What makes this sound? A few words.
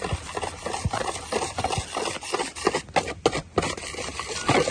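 scraping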